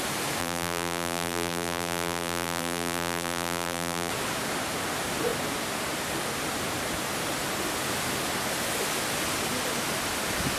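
Waterfall, a steady, even rush of falling water that does not let up.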